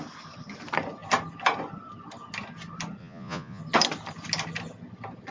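Hand wrench clicking and clinking in short, irregular bursts, with a dense cluster about three and a half seconds in, as the nut on the gear shaft of a toka chaff cutter is tightened.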